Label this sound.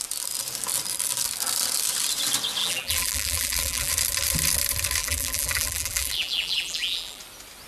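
wood stove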